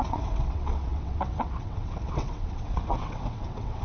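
Backyard hens clucking: a few short, soft clucks scattered through, over a low steady rumble.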